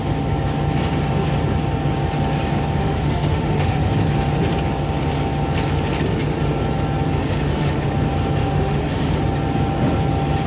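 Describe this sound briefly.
Steady rumble inside the cab of a 1934 Russell snow plow rolling along the track, with small clicks and rattles scattered through it.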